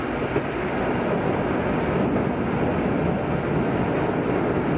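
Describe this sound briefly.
Meitetsu 6500 series electric train running.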